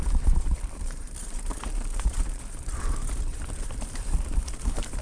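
Electric mountain bike riding fast down a rough enduro trail: a steady rumble with a hiss over it, and frequent short clicks and knocks as the bike rattles over the ground.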